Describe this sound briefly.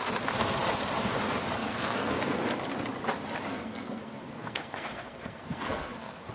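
Water rushing and lapping along a canoe's hull as it is paddled along the river, with wind noise on the microphone.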